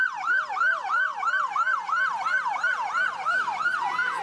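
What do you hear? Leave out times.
Police siren from a passing escort motorcycle, sounding in fast yelp mode.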